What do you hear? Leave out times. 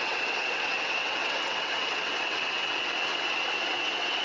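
English Electric Class 40 diesel locomotive pulling away under power, its engine noise topped by a loud, steady, high-pitched turbocharger whistle.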